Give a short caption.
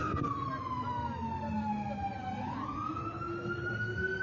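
Emergency-vehicle siren in wail mode.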